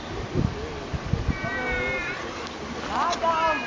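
Sheep bleating: one held call about one and a half seconds in, and another that rises and then holds near the end.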